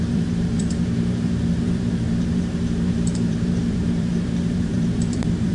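Steady low hum and background hiss, with a few faint clicks scattered through and one sharper click near the end.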